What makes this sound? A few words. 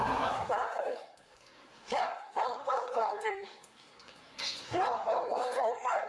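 dog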